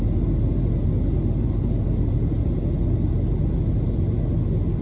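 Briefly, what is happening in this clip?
Steady low rumble of engine and airflow noise inside the cabin of a Boeing 737-900ER in flight, with its CFM56-7B engines running.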